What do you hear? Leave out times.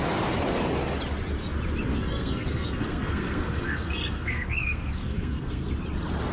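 Outdoor nature ambience.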